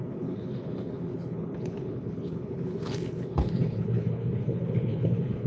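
Handling noise: a steady low rumble with a few light crackles, and one sharp knock about three and a half seconds in.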